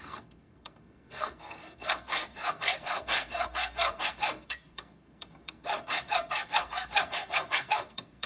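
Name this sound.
file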